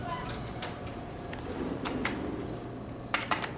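Steady hum of a building's indoor ambience with a few scattered sharp clicks, then a quick cluster of clicks near the end as an elevator hall call button is pressed.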